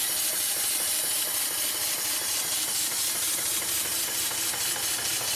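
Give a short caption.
Small single-cylinder steam engine with a flyball governor, running fast on open throttle, with a steady hiss of steam and a fast, even exhaust beat.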